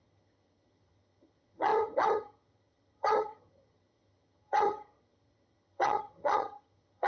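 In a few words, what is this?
dog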